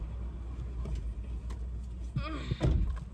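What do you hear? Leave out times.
Car engine idling, heard from inside the cabin as a steady low rumble.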